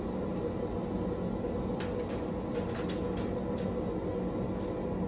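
Steady roar and hum of glassworking equipment at a lampworking bench, with a run of light clicks about one and a half to three and a half seconds in.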